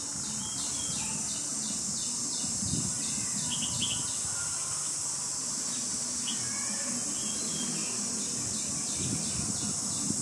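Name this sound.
insects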